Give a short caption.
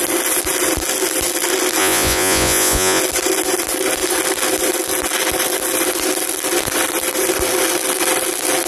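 Stick-welding (shielded metal arc) arc from a 1/8-inch 7018 electrode on DC electrode-positive, crackling and sizzling steadily with frequent small pops as a vertical-up fill pass is laid on a steel test plate. A steady hum runs underneath.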